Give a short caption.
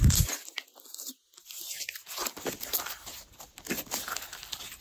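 Glossy slime being kneaded, stretched and pressed by hand: irregular sticky crackles and small pops of trapped air.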